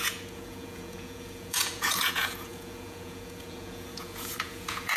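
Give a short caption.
Scattered metal clinks and scrapes on aluminium idli-style mould plates as steamed dhokla are prised out of the cups, about seven short bursts, over a steady low hum.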